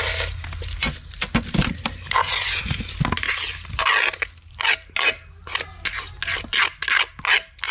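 A spoon scraping through green papaya salad as it is tossed in a bowl, in quick regular strokes about three a second from about halfway through; before that, irregular clatter and rustling.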